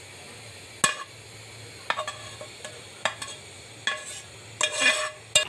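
A spoon knocking and scraping against a metal pan as fried grated carrot is tipped into simmering milk, with a short rushing scrape about five seconds in.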